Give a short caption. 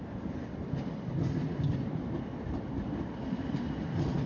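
Class 156 Sprinter diesel multiple unit rolling slowly over pointwork, its underfloor diesel engine rumbling, with several brief high wheel squeals and a few sharp clicks over rail joints.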